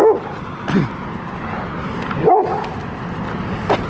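A dog on a leash gives three short yips, the second falling in pitch.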